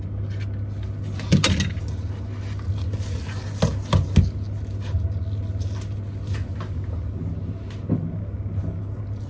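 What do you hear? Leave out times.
Light clicks, taps and scrapes of small hand tools and parts being handled against a tablet's glass and metal frame, with a few sharper taps, over a steady low hum.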